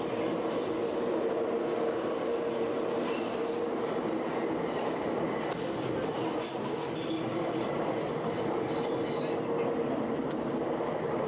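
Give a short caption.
Metre-gauge diesel-hauled train running, heard from an open coach door: a steady drone of wheels and rail noise.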